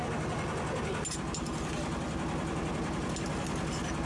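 A boat engine running at a steady low throb, with a few sharp clicks and scrapes of a stone mortar and pestle on top, about a second in and again past the middle.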